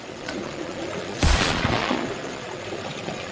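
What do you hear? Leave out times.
Steady wind and water noise at sea.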